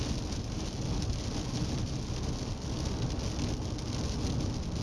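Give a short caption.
SEAT Leon 1M driving on the road: a steady rush of tyre and road noise with a low rumble underneath, wavering slightly in level.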